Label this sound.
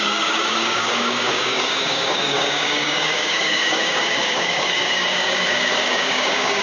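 electric train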